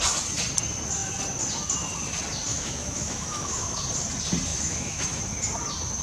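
A steady high-pitched insect drone, with faint short bird calls at times.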